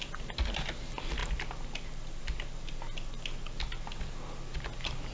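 Typing on a computer keyboard: a run of quick, irregular keystrokes.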